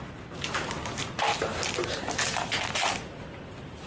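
Food packaging rustling and crinkling as products are handled and lifted out of a box, with one sharper knock or click about one and a half seconds in.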